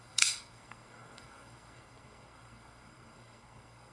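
Strider SMF folding knife flipped open: a faint click as the blade leaves the handle, then one sharp metallic snap about half a second in as the blade swings out and locks.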